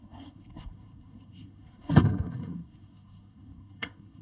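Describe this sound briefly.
A steady low hum with faint scratchy ticks, broken by two knocks.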